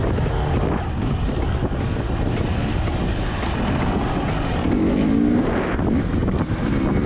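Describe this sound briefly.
Fuel-injected two-stroke engine of a Husqvarna TE250i enduro bike being ridden.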